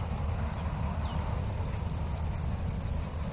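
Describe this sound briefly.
Countryside insects trilling in a steady, high-pitched buzz, with a few short chirps and three brief, sharply falling bird calls. A low rumble sits underneath.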